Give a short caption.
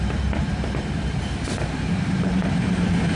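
Amtrak passenger train led by a GE Genesis diesel locomotive approaching and rolling past along the platform. A steady low hum and rumble grows louder.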